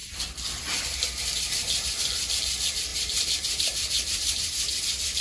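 Red soil being shaken through a round wire-mesh sieve into a steel basin, giving a steady scratchy hiss of grit rubbing on the mesh. The soil is being sifted fine for an earthen casting mould.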